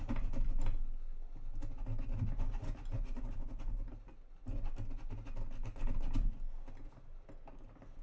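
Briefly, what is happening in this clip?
Parmesan cheese being grated on a stainless steel box grater standing on a plate: fast, steady rasping strokes with a low rumble from the grater against the plate, broken by a few short pauses.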